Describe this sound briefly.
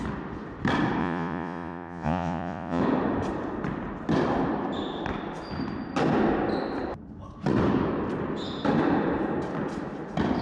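Tennis balls struck by rackets and bouncing on an indoor court.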